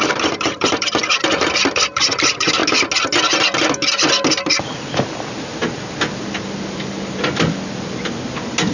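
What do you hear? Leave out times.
A fork whisking eggs in a bowl.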